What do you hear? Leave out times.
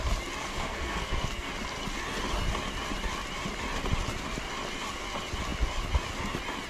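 Wind buffeting a GoPro's microphone on a moving bicycle, with rolling tyre and road noise and low rumbles from gusts and bumps.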